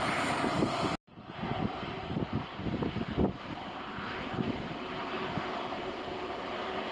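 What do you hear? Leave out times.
Airbus A320's jet engines running at high power on the takeoff roll: a loud, steady jet noise that swells gradually.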